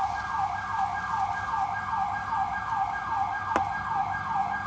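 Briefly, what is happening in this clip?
A calling night animal.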